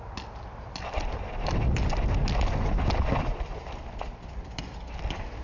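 Quick footfalls on grass with clothing and gear rustling close to the microphone as a person runs. Heavy thumps are loudest from about a half to three and a half seconds in, then give way to lighter steps and clicks as the runner slows and crouches.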